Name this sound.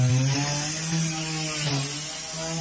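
hand saw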